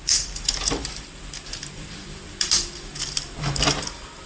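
LEGO plastic parts clicking as tyres are pressed onto a small LEGO ATV: a sharp click just after the start, two quick clicks a little past halfway, and softer handling noise of plastic pieces near the end.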